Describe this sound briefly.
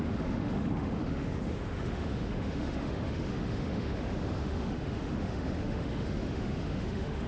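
Helicopter in flight heard from its open doorway: loud, steady rotor and engine noise mixed with wind rush.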